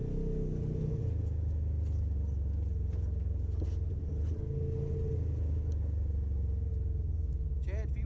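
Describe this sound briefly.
Side-by-side UTV engine heard from inside the cab.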